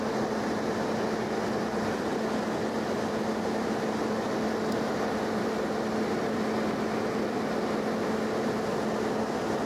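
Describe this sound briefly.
Fire apparatus diesel engine running steadily at high revs, a loud continuous drone.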